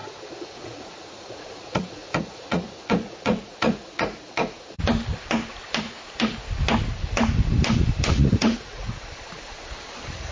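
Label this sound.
hammer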